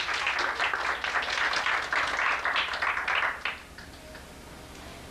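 A room of people applauding, dense clapping that dies away about four seconds in and leaves only quiet room sound.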